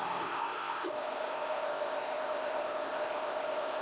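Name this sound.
commentator voice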